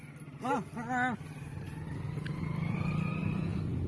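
Car engine heard from inside the cabin as the car pulls away, its steady hum growing louder and rising slightly in pitch over the last two seconds. Two short called words come about a second in.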